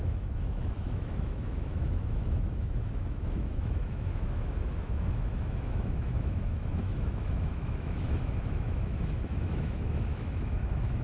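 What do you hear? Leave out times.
Low, steady rumble of a car driving, with wind noise buffeting the microphone.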